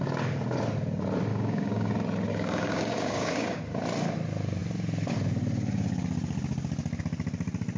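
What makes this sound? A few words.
scooter exhaust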